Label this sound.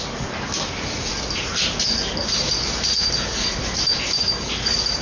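toy bell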